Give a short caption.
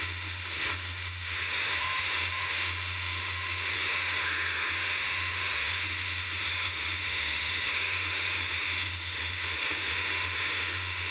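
Open-wheel race car's engine running hard at speed, its pitch rising and falling a few times with throttle and gear changes, under a steady loud low rumble on the car-mounted camera's microphone.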